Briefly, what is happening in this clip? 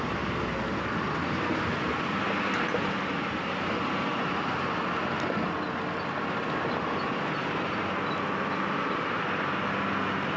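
A large vehicle driving slowly over a rocky, gravelly riverbed track.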